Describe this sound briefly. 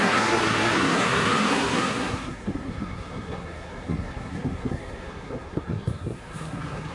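Steyr 8130 Turbo tractor's diesel engine running as the tractor drives closer and past, getting louder to a peak.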